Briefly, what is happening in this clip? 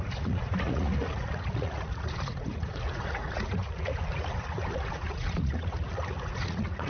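Single wooden paddle dipping and pulling through sea water beside a small outrigger boat, in irregular splashing strokes, over a steady low rumble of wind on the microphone. A few sharp knocks stand out.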